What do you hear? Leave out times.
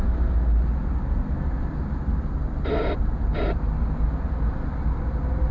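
Low, steady rumble of a car idling, heard inside the cabin while stopped in traffic.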